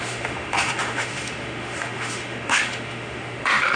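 Diced onion scraped off a plastic plate into a nonstick frying pan: a few short scrapes and taps of onion pieces landing, then a louder clatter near the end as the plastic plate is set down on the counter. A steady low hum runs underneath.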